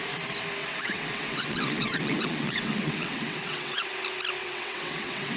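Off-road vehicle driving over desert sand, played back sped up: a steady engine hum under many short, high squeaks that fall quickly in pitch.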